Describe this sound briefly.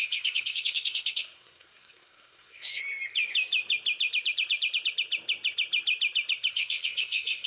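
Kapas tembak songbird singing.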